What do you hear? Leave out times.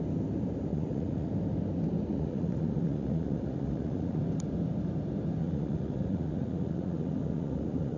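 Steady low rumble of a jet airliner's engines and rushing air, heard inside the cabin during the climb after takeoff.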